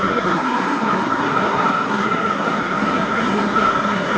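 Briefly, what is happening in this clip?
Suzuki Satria FU motorcycle engine under way, its pitch rising and falling several times as the rider accelerates, shifts and rolls off through the bends, over a steady rush of wind and road noise.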